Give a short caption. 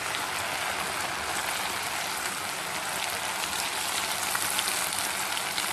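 Boiled taro root (colocasia) pieces deep-frying in hot oil in a kadai: a steady sizzle.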